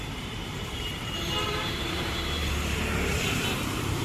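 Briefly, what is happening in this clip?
Street traffic with vehicle horns tooting.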